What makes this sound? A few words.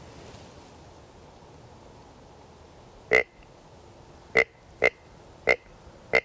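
deer call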